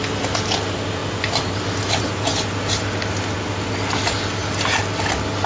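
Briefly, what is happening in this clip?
A knife cutting through a hake's flesh and backbone, making short, irregular clicks and crunches against a plastic chopping board, over a steady low hum.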